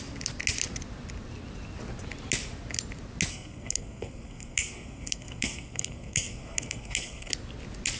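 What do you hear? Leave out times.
A cigarette lighter struck over and over, about two dozen sharp clicks at an uneven pace, failing to catch.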